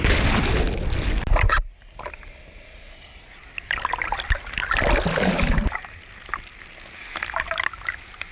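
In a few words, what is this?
surf splashing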